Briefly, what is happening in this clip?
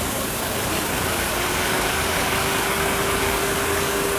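Car engine idling: a steady low hum under a constant hiss.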